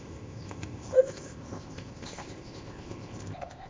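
Footsteps of several people walking down a paved ramp, light scattered steps over a steady outdoor background with faint voices of passers-by. A short spoken "uh" about a second in is the loudest sound.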